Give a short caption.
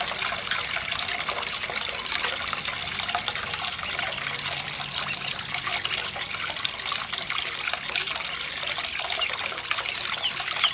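Water pouring steadily from a pipe into a metal basin of water, splashing without a break.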